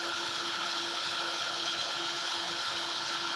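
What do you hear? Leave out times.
Double-head CNC router carving wooden door panels: its spindles run with a steady whine over the hiss of the bits cutting the wood.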